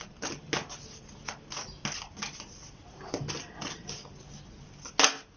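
A deck of oracle cards being shuffled by hand: a string of short, irregular card slaps and swishes, with the sharpest snap about five seconds in.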